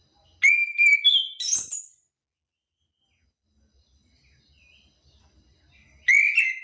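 Chestnut-capped thrush singing two loud whistled phrases. The first, under a second in, is a run of clear notes that step up in pitch. The second, shorter phrase comes near the end.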